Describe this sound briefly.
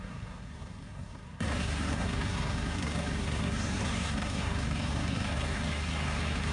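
CM F175-B compact asphalt paver running while it lays asphalt: a steady engine drone with the rapid rattle of its vibrating screed.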